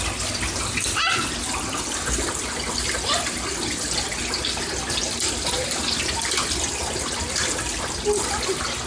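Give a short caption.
Rainwater trickling steadily from a downspout onto a wet driveway.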